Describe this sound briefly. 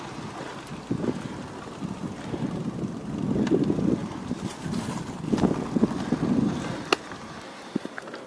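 Irregular rustling with scattered sharp clicks and knocks, picked up by a chest-mounted action camera's microphone as the wearer moves.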